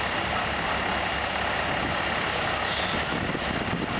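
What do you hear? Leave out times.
Loud mixed engine noise with a low, pulsing idle.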